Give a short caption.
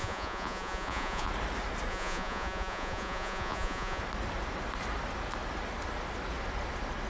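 Tennis between points on a hard court: scattered light taps at uneven intervals, from balls bouncing and shoes on the court, over a steady low hum.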